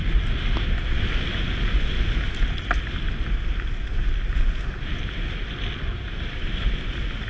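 Wind rushing over a helmet-mounted camera's microphone, over the steady rumble of mountain bike tyres rolling fast down a dirt and leaf-covered trail, with a few short clicks and rattles from the bike, the clearest about three seconds in.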